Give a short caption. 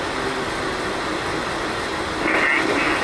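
Steady hiss of a ham transceiver's receiver on the 40-metre band (7.189 MHz, lower sideband) between transmissions.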